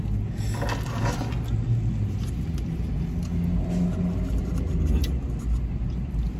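Steady low hum of a parked car's engine idling, with brief rustles and clinks as a plastic food cup and spoon are handled and stacked bracelets knock together.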